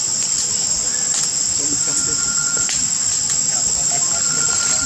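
Steady high-pitched insect drone from crickets or similar insects, with two sharp clicks about a second and a half apart.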